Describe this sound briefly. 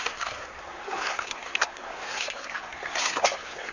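Shallow stream water trickling, with irregular small splashes as a hand moves through the water over the stones.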